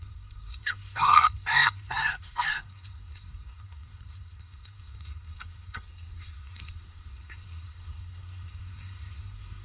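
An animal gives four short, pitched calls in quick succession about a second in, the first rising in pitch. Faint scattered clicks follow over a low steady hum.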